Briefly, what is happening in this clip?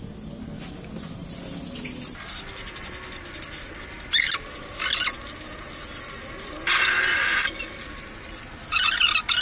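Kitchen tap running into a plastic bowl of coarse-ground corn as it is rinsed by hand, the water splashing and sloshing on and off.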